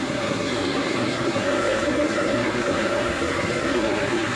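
A steady electric motor hum with a constant mid-pitched whine.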